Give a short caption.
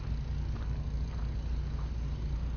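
A steady low mechanical hum, like an engine running, holding the same level throughout, over a haze of outdoor noise.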